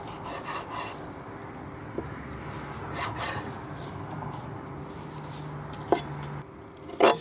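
Chef's knife slicing raw chicken thighs on a wooden cutting board: soft rasping strokes through the meat and a few sharp taps of the blade on the board, the loudest tap about six and a half seconds in. A low steady hum runs underneath and stops shortly before that.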